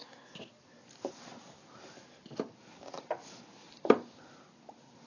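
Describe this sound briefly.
Magnetic chess pieces being set down one after another on the board. They make a series of sharp clacks at irregular intervals.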